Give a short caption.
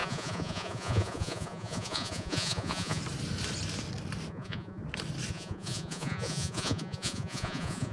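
A sheet of paper being folded and creased by hand on a wooden table: irregular rustling and scraping of the paper, with a few sharp ticks.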